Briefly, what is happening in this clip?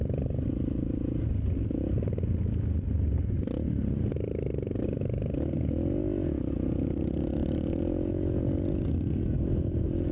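Yamaha TT-R125 dirt bike's single-cylinder four-stroke engine running while riding a rough trail, its revs rising and falling with the throttle.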